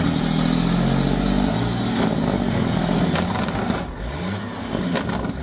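Classic Peterbilt semi truck's diesel engine revving: held at steady high revs for about two seconds, then several quick blips of the throttle that rise and fall in pitch.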